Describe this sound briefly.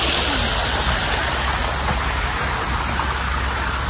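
Small garden fountain splashing and trickling from its stone bowl into the basin below.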